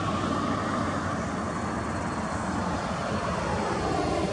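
A KiwiRail diesel locomotive's engine runs steadily as the locomotive rolls slowly along the track, its engine note dipping and rising.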